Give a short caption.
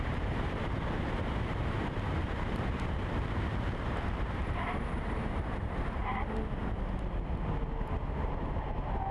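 Car lapping a race track at speed, heard from a camera mounted outside on the bodywork. Heavy wind rush fills the sound, and under it the engine note rises and falls repeatedly as the car accelerates and slows.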